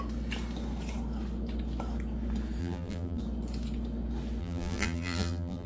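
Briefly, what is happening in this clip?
Spoons and cutlery clinking and scraping against ceramic and metal bowls during a meal.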